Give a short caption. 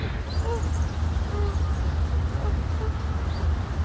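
Steady outdoor background with a low rumble, and scattered faint short bird calls.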